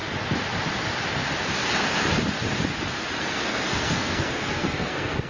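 Sea surf washing on the shore, with wind buffeting the microphone; the wash swells briefly about two seconds in.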